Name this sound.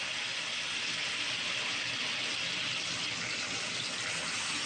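frying oil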